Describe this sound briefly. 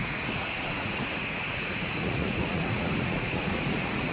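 Water churned by the paddle wheels of an ATV-powered paddle boat: a steady, even rush of water.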